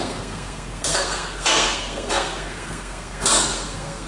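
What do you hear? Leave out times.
Spanner working the nut of a coiled metal gas-hose fitting.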